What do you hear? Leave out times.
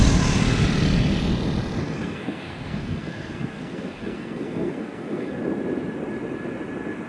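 Boeing 787 airliner's twin turbofan engines at takeoff thrust during the takeoff roll.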